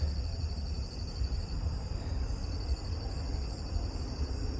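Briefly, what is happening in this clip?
Crickets chirring in a continuous high trill over a steady low rumble.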